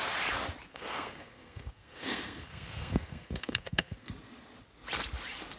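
Footsteps and rustling through dry brush and bare branches, in uneven bursts, with a quick cluster of sharp cracks about three seconds in.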